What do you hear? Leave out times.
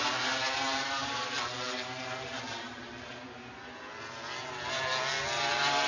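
MotoGP racing motorcycles running at high revs on the circuit, several engines at once with their pitch rising and falling as they pass.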